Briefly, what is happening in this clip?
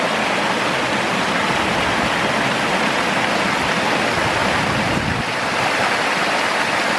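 Shallow stream running over flat rock shelves and spilling down small cascades: a steady rush of water.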